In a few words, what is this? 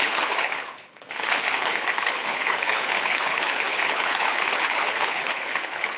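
crowd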